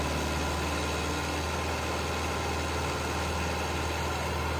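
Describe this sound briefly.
HMT 5911 tractor's diesel engine running steadily at a low, even speed.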